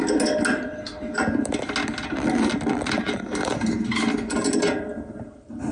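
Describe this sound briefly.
A budgerigar moving about a wooden nest box right at the microphone: quick scratching, tapping and rustling clicks.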